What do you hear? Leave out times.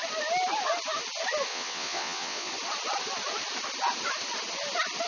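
Steady rush of a waterfall.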